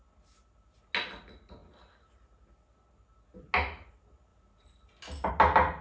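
Small terracotta plant pots and saucers being handled and set down on a stone worktop: a sharp clink about a second in, another knock near four seconds, then a quick run of knocks and scrapes near the end.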